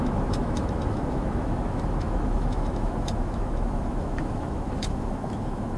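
Steady road and engine noise heard inside a moving car's cabin, a low rumble with a few faint, scattered clicks.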